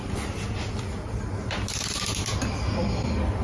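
Ratchet head of a torque wrench clicking as its handle is swung back on a nut: a quick run of about a dozen clicks about halfway through, otherwise faint background.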